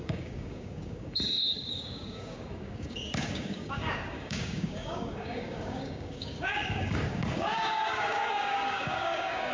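A volleyball is bounced twice on the hard court before a serve, then a short, loud referee's whistle blast sounds. Sharp hits of hands on the ball follow as the serve and rally are played. From about seven and a half seconds in, the crowd is shouting and cheering.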